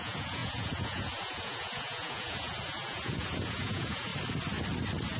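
A flooded river running in a churning torrent: a loud, steady rush of water with an uneven low rumble underneath.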